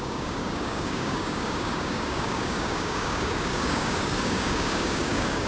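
Ocean surf breaking and washing in among shoreline rocks: a steady, even noise with no let-up.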